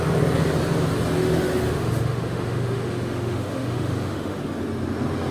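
Steady low engine hum of a motor vehicle.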